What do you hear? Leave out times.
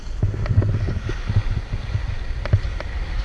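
Low wind rumble on a ski-helmet action camera's microphone, with scattered clicks and knocks from skis and poles shifting on the snow.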